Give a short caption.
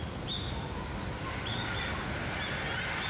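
Wild birds calling.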